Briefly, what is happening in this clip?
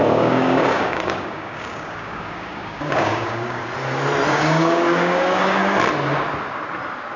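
Mercedes-AMG cars accelerating hard, one after another, the engine note climbing through the revs each time.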